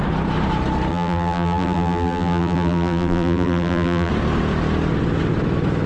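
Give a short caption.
Go-kart engine running hard without a break, its pitch sinking and climbing again as the throttle comes off and back on.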